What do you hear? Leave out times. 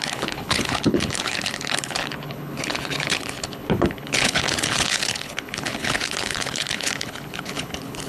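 Black foil blind bag crinkling and rustling in the hands as it is handled and opened, in an irregular run of crackles.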